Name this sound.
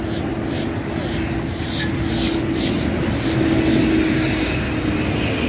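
engine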